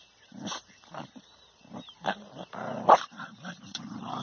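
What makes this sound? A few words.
dog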